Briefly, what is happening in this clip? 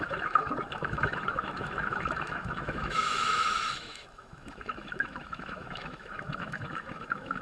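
Scuba regulator breathing heard underwater.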